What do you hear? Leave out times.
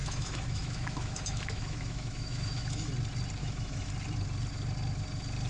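A boat's outboard motor running steadily with a low, even rumble.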